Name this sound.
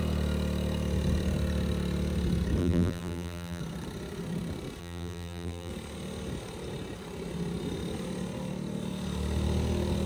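ATV engine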